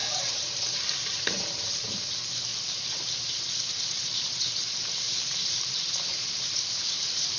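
Canned tuna chunks frying in melted butter in a wok, a steady sizzle, with a couple of knocks of a wooden spatula against the pan in the first two seconds.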